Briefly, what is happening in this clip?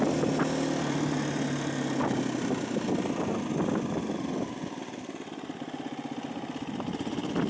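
KTM 350 EXC-F single-cylinder four-stroke engine running at low speed, its pitch rising and falling with the throttle. Short sharp knocks are scattered through it.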